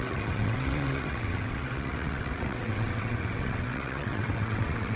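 Snowmobile engine running at a steady pitch while riding along the trail, after a brief rise in revs at the very start.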